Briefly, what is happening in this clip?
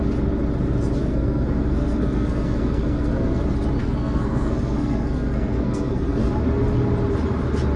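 Mercedes-Benz Citaro O530 city bus on the move, heard from on board: the diesel engine runs steadily over low road rumble.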